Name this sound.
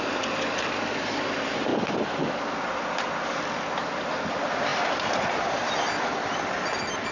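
reversing alarm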